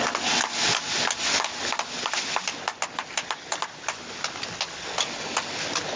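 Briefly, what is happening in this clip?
Wind and water noise with a low steady hum on a boat at sea.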